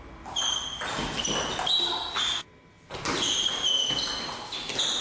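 Table tennis rally: the ball ticking sharply off the paddles and bouncing on the table in a quick back-and-forth, about two ticks a second, with a short gap about halfway through.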